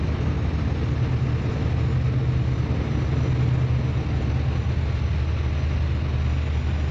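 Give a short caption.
Loud, steady drone of running marine diesel engines and machinery in a ship's engine room, with a strong deep hum under an even mechanical roar.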